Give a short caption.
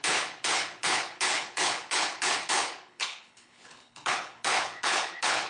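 Body hammer striking a sheet-steel patch panel clamped over a wooden and steel buck, hammer-forming and planishing its wheel-arch edge.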